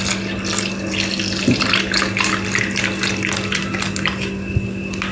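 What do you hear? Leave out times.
Milk poured from a carton into an empty plastic biscuit wrapper held in the hand: a faint trickle of liquid with small crackles from the wrapper, over a steady low hum.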